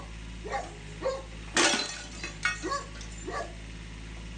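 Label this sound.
toilet bowl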